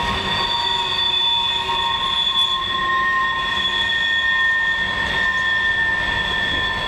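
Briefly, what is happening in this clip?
Freight cars of a mixed freight train rolling past, their steel wheels squealing in several long, steady high tones that drift slightly in pitch, over the continuous rumble of wheels on rail.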